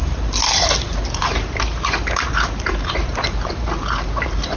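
A bite into a crispy deep-fried lumpia (Filipino spring roll), the wrapper crunching sharply about half a second in, followed by chewing with many small crisp crackles.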